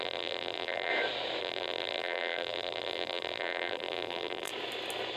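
Weather radio speaker hissing with receiver static, broken by three short two-tone data bursts about a second and a half apart: the EAS/SAME end-of-message code that closes a NOAA Weather Radio Required Weekly Test. A few faint clicks near the end as the radio's buttons are pressed.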